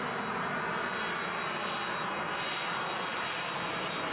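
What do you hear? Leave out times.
Boeing 767-300ER airliner's twin turbofan engines at approach thrust on final approach, a loud jet rush with a whining tone that drops in pitch as the aircraft passes, easing slightly as it flares over the runway.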